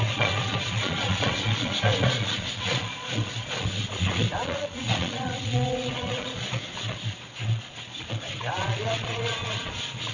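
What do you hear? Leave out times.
Cloth rubbed back and forth against a wooden wardrobe door in quick, uneven scrubbing strokes, wiping off mold.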